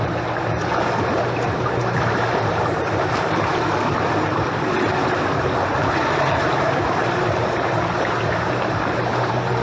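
Pool water sloshing and lapping close to a camera set at the waterline, with a swimmer's strokes splashing, a little louder about five and a half seconds in. A faint steady low hum runs underneath.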